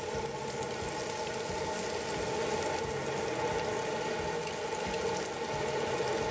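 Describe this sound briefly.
Butter and slices of bread sizzling as they fry in a frying pan, moved about with metal tongs, over a loud steady mechanical hum.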